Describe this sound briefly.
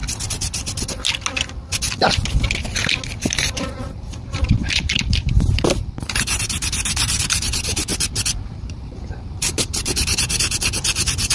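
Aerosol spray can of flat black paint hissing in a series of bursts as a light coat goes on, with short pauses between passes and a few sharp clicks.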